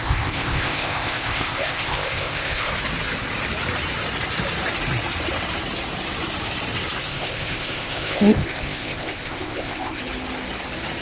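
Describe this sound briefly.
Steady trickling and splashing of running water in a backyard koi pond.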